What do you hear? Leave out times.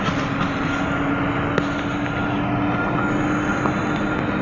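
Inside a Trolza-5275.05 Optima trolleybus.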